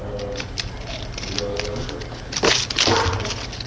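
Folded paper being handled close to the microphone: light ticks and rustles, then two short, louder rustles a few seconds in, the second the loudest.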